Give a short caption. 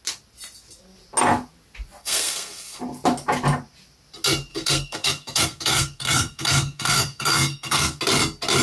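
Handling and tool sounds from stringing a badminton racket. A few sharp knocks come first.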